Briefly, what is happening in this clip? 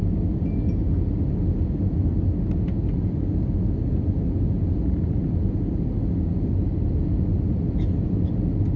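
Steady low cabin roar inside an Airbus A321 airliner on approach, heard from a window seat over the wing: engine and airflow noise.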